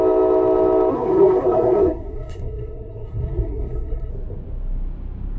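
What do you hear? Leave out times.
Alstom Coradia iLint hydrogen train's multi-chime air horn, sounding like a K5LA, heard from inside the passenger car: three blasts, long, short, long. Between the blasts the train runs with a low steady rumble and some clickety-clack of the rails.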